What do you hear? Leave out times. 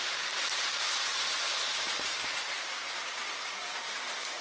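O-gauge K-Line toy train running on three-rail tubular steel track: a steady rolling rumble from the wheels and electric motor, with light clicking over the rail joints.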